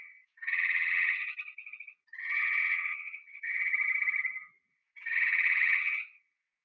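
Gray treefrog calling: a series of trills near 2 kHz, each about a second long with short gaps between, five of them plus a brief one near the end.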